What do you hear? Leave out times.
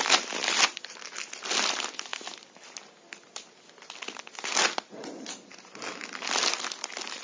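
Plastic parcel packaging crinkling and rustling as hands unwrap and handle it, in an irregular run of rustles with louder moments throughout.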